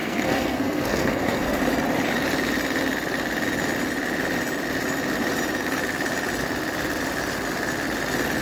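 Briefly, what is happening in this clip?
Horse-drawn sickle-bar mowing machine running in gear as the team pulls it, its cutter bar and gearing clattering steadily while it cuts grass.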